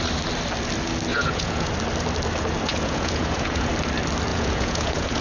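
Brush and debris fire crackling and popping with scattered sharp snaps over a steady rushing hiss, and a low hum underneath.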